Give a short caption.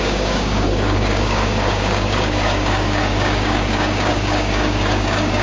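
Guru Hindustan Missile Model paddy thresher running steadily while threshing paddy: a loud, continuous mechanical clatter over a low hum that shifts slightly in pitch a couple of times.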